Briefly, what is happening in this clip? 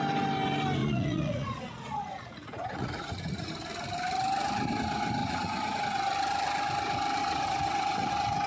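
John Deere 5050D tractor's three-cylinder diesel engine running at high revs while the tractor is stuck with a rear wheel buried in deep mud.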